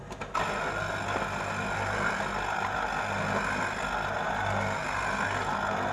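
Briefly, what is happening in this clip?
Braun electric citrus juicer's motor running as an orange half is pressed onto its spinning reamer cone, a steady whirring hum.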